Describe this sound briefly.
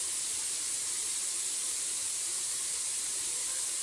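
A steady, high-pitched hiss that stays even throughout, with nothing standing out above it.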